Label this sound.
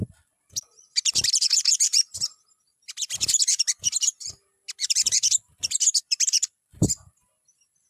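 sunbird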